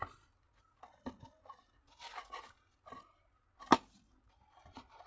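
Hands kneading sesame-flecked pitha dough in a plastic bowl: the dough squishes and rubs under pressing fists, with several sharp knocks against the bowl, the loudest about three and a half seconds in.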